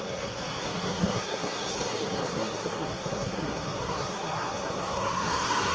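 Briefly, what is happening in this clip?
Twin-engine turboprop airliner passing low overhead on landing, its engine and propeller drone sliding down in pitch as it goes by. A long rumble follows as it touches down and rolls out.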